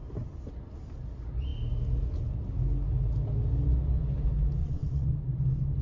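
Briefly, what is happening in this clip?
Car moving slowly through an underground car park: a low, steady rumble of engine and tyres.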